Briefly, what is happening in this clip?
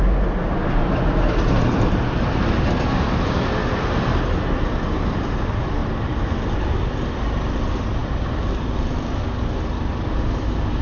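Steady road traffic on a busy city street: continuous engine and tyre noise from passing vehicles.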